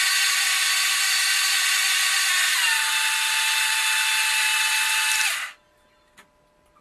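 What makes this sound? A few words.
mixer grinder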